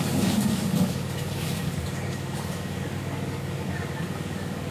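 A steady low hum, with a little extra sound in the first second.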